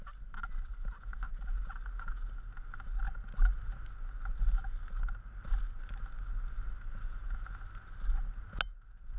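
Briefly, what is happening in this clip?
Mountain bike coasting down a rocky dirt trail, heard from a helmet-mounted camera.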